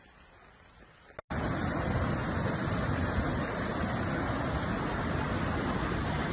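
Muddy floodwater pouring over a ledge and rushing past: a loud, steady rushing that starts suddenly about one and a half seconds in, after a faint, even background.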